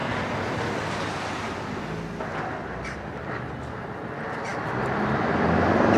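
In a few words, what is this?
truck engine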